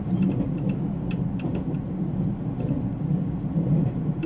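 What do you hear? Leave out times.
JR Central Series 383 tilting electric train running at speed, heard from inside the leading car: a steady low rumble with frequent clicks from the wheels on the track.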